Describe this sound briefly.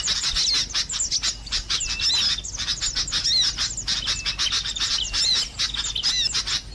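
Many birds chirping and calling at once in a dense chorus, one of them repeating the same short note over and over.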